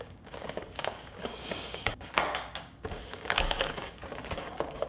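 A cardboard and plastic toy box being picked open and handled: irregular scratches, taps and crinkles of the packaging.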